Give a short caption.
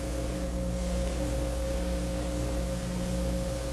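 Steady electrical hum: a low drone with a few constant higher tones over a faint hiss, with no program sound.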